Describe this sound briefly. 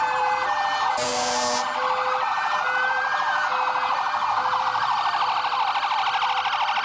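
Fire brigade vehicle sirens sounding together as the trucks pass.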